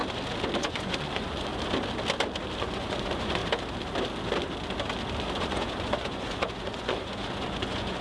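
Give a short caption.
Steady rain pattering on a car's roof and windows, many small drop hits over a low, steady rumble.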